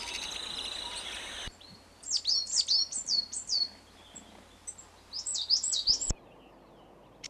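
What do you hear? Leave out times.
Several birds chirping and calling over a steady high insect drone, the background changing abruptly several times.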